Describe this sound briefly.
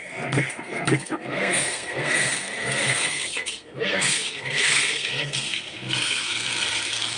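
Electric high-pressure washer (Shakti S5, 1900 W) spraying snow foam through a foam cannon with a steady hiss.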